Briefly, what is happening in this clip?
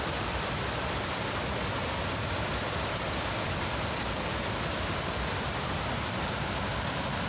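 Small creek waterfall: water pouring over a rock ledge and rushing over the stream bed in a steady, even rush.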